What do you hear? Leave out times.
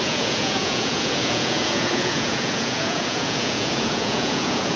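Steady rushing background noise of a large tiled indoor space.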